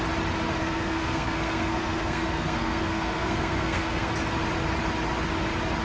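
Steady household appliance hum with one constant low tone, and a couple of faint clicks about four seconds in.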